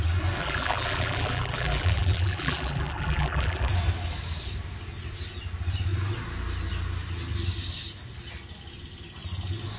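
White-rumped shama (murai batu) singing in short phrases: a high trill partway through and a run of quick chirps near the end, over a steady low rumble.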